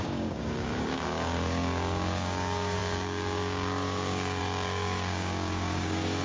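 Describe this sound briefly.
Cruiser motorcycle doing a burnout, its rear tyre spinning on the pavement. The engine revs up and drops back several times.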